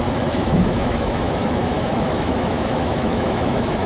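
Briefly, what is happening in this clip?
Steady fan-like hum of room noise, with a few faint light ticks and rustles from a shoelace being threaded and pulled through a sneaker's eyelets.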